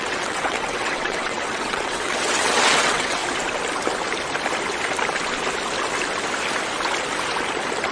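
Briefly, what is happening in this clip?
Steady rushing noise like flowing water.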